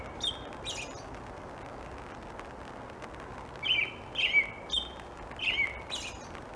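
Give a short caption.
American robin singing.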